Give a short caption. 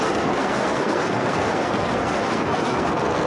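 Steady rush of wind and road noise from a motorbike on the move, the airflow buffeting the camera's microphone and covering most of the engine.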